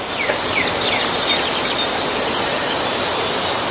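Rural outdoor ambience: a steady high-pitched insect drone, with faint short bird chirps scattered over a soft hiss.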